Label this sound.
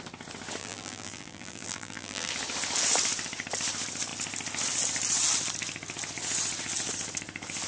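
brushing foliage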